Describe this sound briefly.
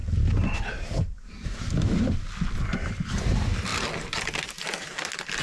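Rustling and shuffling of clothing and bedding as a person moves about on a bed in a small truck-camper space.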